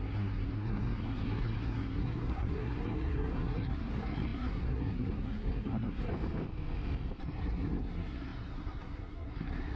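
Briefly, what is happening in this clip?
Honda CBR 250R's single-cylinder engine heard from the rider's seat on the move, its revs rising and falling several times as the throttle opens and closes through the bends, over a steady rush of wind.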